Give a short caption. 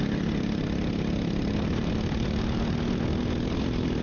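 Racing kart engine at full race pace, heard from on board.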